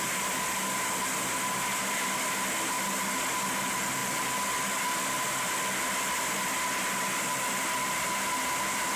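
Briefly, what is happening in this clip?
Lockheed P-3 Orion's Allison T56 turboprop engines running as the aircraft taxis past: a loud, steady high whine over a low propeller drone.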